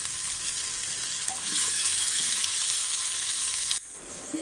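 Onion, garlic and ginger paste with ground spices sizzling in hot oil in an aluminium pot while being stirred with a wooden spatula: the spices are being fried down (kosha) as the base for a beef curry. The sizzle grows a little louder about one and a half seconds in and cuts off near the end.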